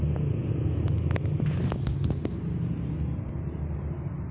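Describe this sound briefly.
Low, steady outdoor rumble.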